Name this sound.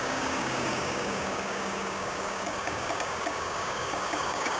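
truck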